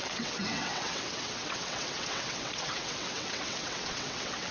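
Light rain falling: a steady hiss with scattered sharp ticks of drops. A short voice sound is heard about half a second in.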